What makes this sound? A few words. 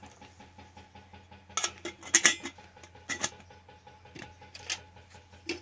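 kitchenware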